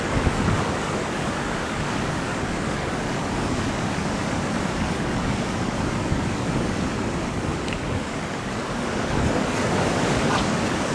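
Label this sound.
surf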